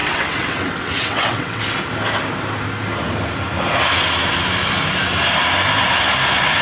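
Pet grooming blower running steadily through its hose, with a low motor hum, growing louder a little past the middle.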